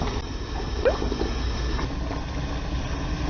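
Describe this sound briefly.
Kitchen food-preparation sounds: eggs knocked and handled in a refrigerator's plastic egg tray, dry oatmeal poured from a pouch into a ceramic bowl, and water boiling in a stainless saucepan over a steady hiss.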